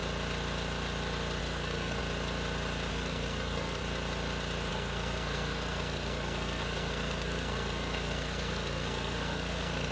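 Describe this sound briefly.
Gas-engined DeWalt pressure washer with a Honda engine running steadily at a constant speed, powering a hydro jetter that is clearing buildup from a kitchen drain line.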